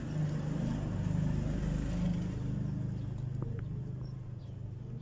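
A motor vehicle's engine hum swells over the first two seconds or so and then slowly fades, as of a vehicle passing by.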